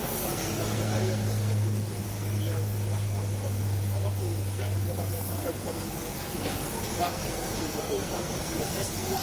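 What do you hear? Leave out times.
Airport apron ambience: indistinct chatter from a crowd over steady engine noise.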